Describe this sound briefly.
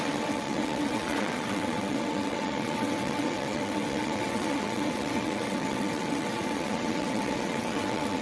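Sawmill line running: a circular-saw canter's electric motors and the chain and roller conveyors make a loud, steady mechanical hum with a clatter of rolling machinery.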